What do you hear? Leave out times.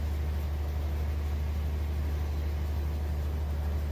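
Large band sawmill running with a steady low hum while its blade cuts lengthwise through a slab of gayam wood.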